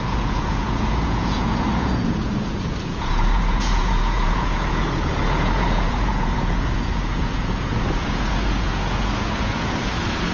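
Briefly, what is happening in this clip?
Buses and traffic on a rain-wet city street: a steady low engine rumble and tyres hissing on the wet road.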